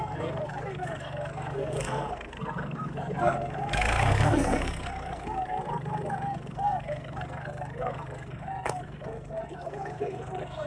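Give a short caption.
John Deere 5310 three-cylinder turbo diesel tractor engine running steadily while a turbo fault sends up white smoke, under constant crowd chatter.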